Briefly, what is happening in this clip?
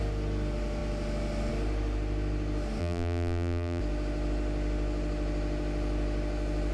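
A Liebherr crawler excavator's diesel engine and hydraulics work as it lowers its boom on the lowbed trailer, over a steady low diesel drone.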